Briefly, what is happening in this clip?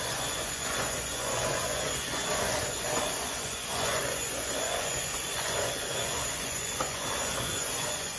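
WAP stick vacuum cleaner running steadily with a constant high whine as its floor nozzle is pushed over tile.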